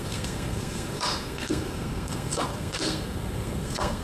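Tarot cards being pulled from the deck and snapped down: about half a dozen short, sharp card snaps at irregular intervals.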